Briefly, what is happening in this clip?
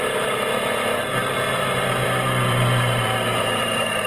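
Triumph Tiger 800's three-cylinder engine running under way, its pitch rising and falling as the bike speeds up and slows, over a steady hiss of wind and tyre noise.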